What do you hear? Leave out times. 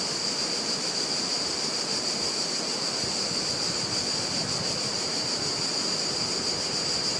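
Steady, high-pitched drone of a cicada chorus, unbroken throughout.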